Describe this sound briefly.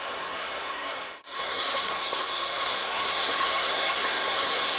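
Handheld hair dryer running steadily as the air blower for a cinder-block charcoal forge, a rushing blow with a constant high whine.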